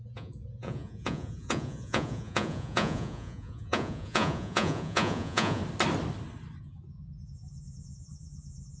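Hammer driving a nail into a wooden rafter overhead: about a dozen sharp blows, a little over two a second, over a steady low rumble.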